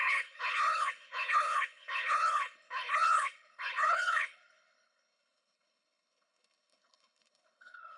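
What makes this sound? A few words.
peafowl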